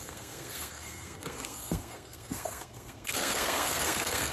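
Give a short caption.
Crumpled brown kraft packing paper rustling and crinkling as it is handled in a cardboard shipping box.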